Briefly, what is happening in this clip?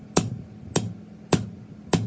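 Light hammer taps on steel, seating a helical gear onto a gearbox input shaft. A few scattered taps come first.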